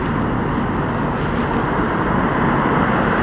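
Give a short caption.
Steady traffic noise from a busy multi-lane city street.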